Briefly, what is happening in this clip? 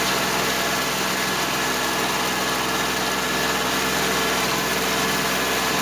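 Kubota B2140 compact tractor's diesel engine running steadily while pulling a rotary tiller through flooded paddy mud.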